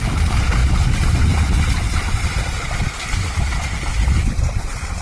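Muddy water sloshing and splashing as a pair of bulls drag a wooden plough through a flooded paddy field, over a low, uneven rumble.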